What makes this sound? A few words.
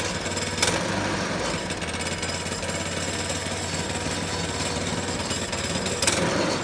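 small engine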